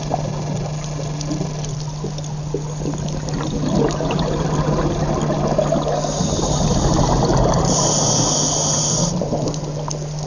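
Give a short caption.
Scuba diver breathing through a regulator underwater.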